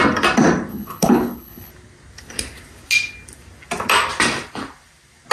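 Metal hand tools clinking and tapping as a wrench and socket are worked onto a spark plug in a generator's cramped engine compartment. A handful of separate clinks and knocks, one with a short metallic ring about two and a half seconds in.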